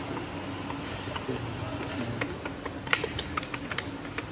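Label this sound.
clicks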